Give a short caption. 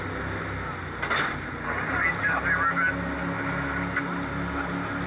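Jet boat engine running hard under way, its pitch rising and falling with the throttle.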